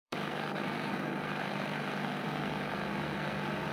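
A steady, loud hum with hiss that cuts in suddenly just after the start and holds unchanged.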